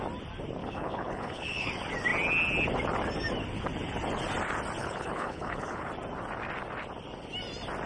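Busy beach crowd: many overlapping voices of bathers talking and calling, with a short high-pitched shout or squeal about two seconds in.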